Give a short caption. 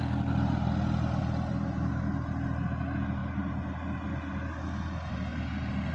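Sonalika DI-50 RX tractor's diesel engine running steadily under load as it tills a field.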